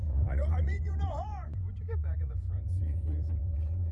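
Ranch utility vehicle's engine running with a steady low drone as it drives. A person's voice calls out in rising and falling cries about half a second in, lasting just over a second.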